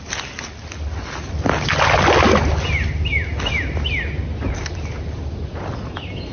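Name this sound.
bird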